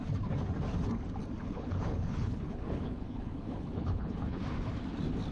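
Wind buffeting the microphone, with a steady rumble of wind and choppy sea around a small open boat.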